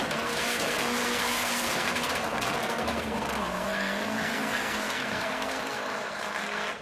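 Car engine at full throttle as a hatchback accelerates hard down a drag strip, loud throughout, with the engine pitch dropping at a gear change about three and a half seconds in and then climbing again.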